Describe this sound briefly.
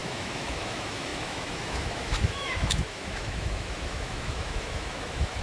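Rocky jungle stream rushing over stones, a steady hiss of running water, with irregular low rumbles of wind and handling on the microphone.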